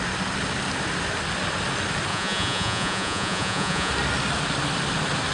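Steady outdoor street ambience: a constant rush of road traffic with no distinct events.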